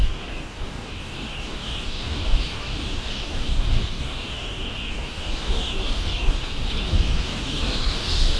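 A steady, high-pitched hissing drone that swells and fades, over a low rumble.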